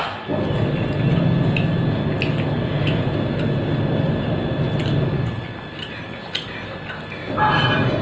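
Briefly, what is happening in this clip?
Hand-eating sounds from a steel plate: soft chewing and fingers mixing rice.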